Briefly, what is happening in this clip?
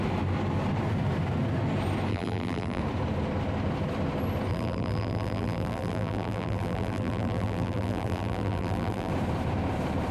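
Cabin sound of a 2011 NABI 416.15 transit bus under way: its Cummins ISL9 diesel engine and road noise make a steady low rumble, gradually easing a little.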